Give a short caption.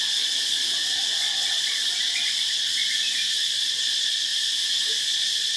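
Loud chorus of cicadas, a steady high-pitched buzz that never lets up.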